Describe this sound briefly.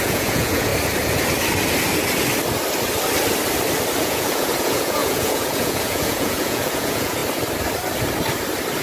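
Ocean surf breaking and washing over rocks.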